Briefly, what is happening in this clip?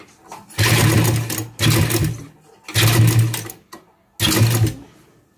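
Sewing machine stitching lace trim onto a fabric edge, run in short start-stop bursts.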